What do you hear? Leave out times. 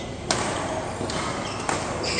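Badminton rackets hitting a shuttlecock: sharp cracks at irregular intervals during rallies, echoing in a large hall, over a background of players' voices.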